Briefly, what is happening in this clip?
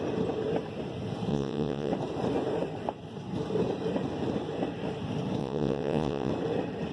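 Indian Railways passenger coaches rolling past at speed: a loud, steady rumble and rattle of wheels and bogies on the track.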